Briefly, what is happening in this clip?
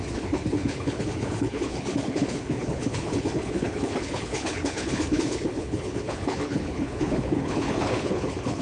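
ICF passenger coaches of an Indian Railways express running at speed, their wheels clicking over the rail joints under a continuous rumble from the track.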